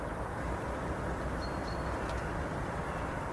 bergwerk ost, parkplatz - bergwerk ost, hamm (westf), parkplatz
bergwerk ost, hamm, parkplatz
January 2010